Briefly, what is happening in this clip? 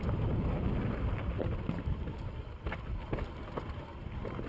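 Wind rushing over the microphone of a camera riding on a mountain bike speeding down a rough dirt trail, with the bike rattling and knocking over bumps and roots.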